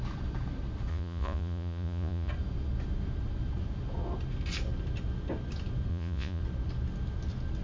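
A handful of separate light clicks and taps as a stepper motor, its timing belt on the pulley, is handled and seated against an aluminium extrusion frame, over a steady low hum.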